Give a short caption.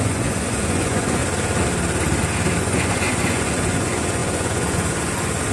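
Ride-on miniature class 31 locomotive running along the line, heard from its cab: a steady mix of engine and running noise.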